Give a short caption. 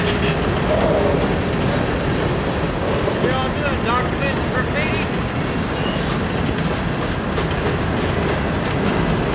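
Freight train of covered hopper cars rolling past close by: a steady, loud rumble of wheels on rail with clickety-clack over the joints.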